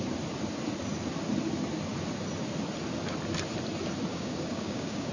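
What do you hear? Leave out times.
Steady rush of flowing water, with several sharp, short knocks of a cleaver striking through a plucked chicken onto stone.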